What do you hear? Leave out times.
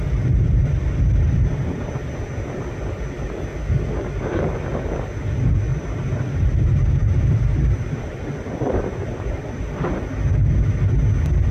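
Wind buffeting the microphone.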